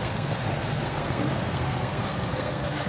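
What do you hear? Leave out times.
Hand-held gas torch burning with a steady, unbroken noise as it heats thick body filler and paint on a motorcycle fuel tank to soften them for stripping. A few faint scrapes of a metal scraper on the softened filler.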